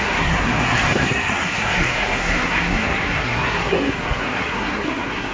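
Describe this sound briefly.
Road traffic in a city street: cars and vans passing and idling at an intersection.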